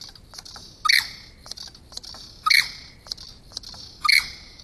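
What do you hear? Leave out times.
Male superb lyrebird calling during his courtship display.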